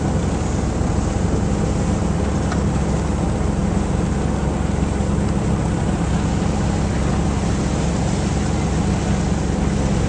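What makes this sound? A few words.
boat engine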